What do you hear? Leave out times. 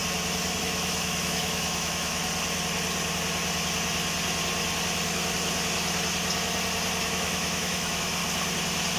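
A 2015 Chevrolet Tahoe's V8 engine idling steadily. It is running so that the transmission pump pushes the old fluid out through the cooler return line during a fluid exchange.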